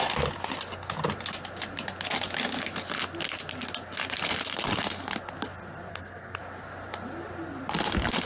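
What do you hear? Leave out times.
Packaging of a soft-plastic fishing bait being handled and turned over.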